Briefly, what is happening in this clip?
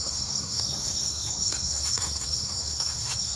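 Steady, high-pitched chorus of night insects in the Amazon rainforest, a continuous shrill trill with no let-up, broken by a few short sharp ticks.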